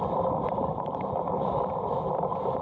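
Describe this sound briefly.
Steady rumble of a cyclocross bike being ridden hard over grass, with wind rushing on the microphone and scattered clicks and rattles from bumps.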